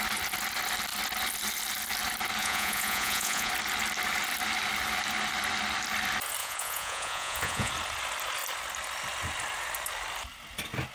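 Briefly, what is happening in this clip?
Battered tofu deep-frying in a small pot of hot oil.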